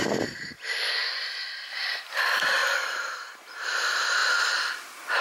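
A person breathing audibly close to the microphone: three noisy breaths in a row, each about a second long. A woman's voice comes in just before the end.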